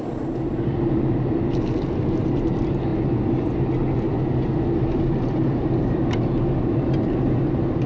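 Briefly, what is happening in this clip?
Steady in-flight cabin noise of a Boeing 747-400 on descent: engine and airflow noise with a constant low hum.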